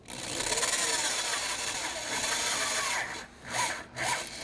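Power drill boring out a broken exhaust manifold stud with its largest bit, enlarging the hole so it can be tapped. The motor runs steadily under load for about three seconds, then in a few short bursts.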